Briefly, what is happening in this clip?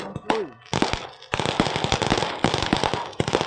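A string of firecrackers hanging beneath a giant hot-air balloon going off.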